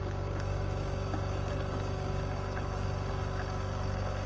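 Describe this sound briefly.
Nescafé Dolce Gusto capsule coffee machine's pump running with a steady loud hum as it dispenses a frothy coffee drink into a glass cup.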